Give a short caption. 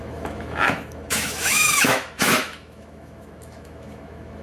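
DeWalt 20V cordless impact driver tightening the bolts that hold the seat hinge brackets to the wooden seat base.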